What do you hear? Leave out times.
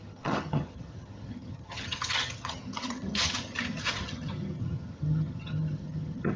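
Trading cards and hard plastic card holders being handled.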